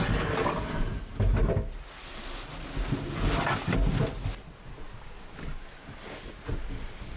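Handling noises in a small wood-lined room: rustling of a nylon down jacket and of things being moved, with a few dull thumps and a sharp knock near the end.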